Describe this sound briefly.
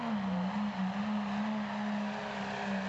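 Diesel pickup engine at full throttle pulling a weight-transfer sled.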